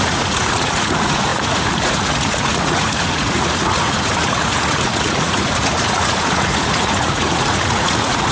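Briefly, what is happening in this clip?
Water gushing from a pipe outlet and splashing steadily into a trout raceway, the flow that flushes young trout down from the hatchery.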